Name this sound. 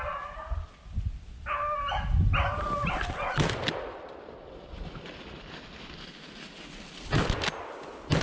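beagle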